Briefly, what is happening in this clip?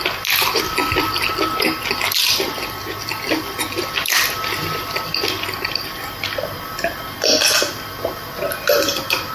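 A person chewing a mouthful of semo fufu and spinach soup.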